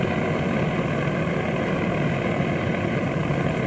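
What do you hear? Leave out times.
A motor running steadily with an even hum.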